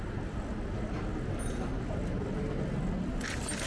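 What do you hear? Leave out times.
Street traffic and road noise heard while riding an electric bike: a steady low rumble.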